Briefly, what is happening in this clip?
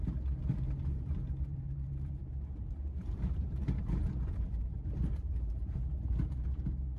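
1994 Geo Tracker 4x4's four-cylinder engine running at a steady low speed as it drives along a rough desert wash, with scattered knocks and rattles from the vehicle over the uneven ground.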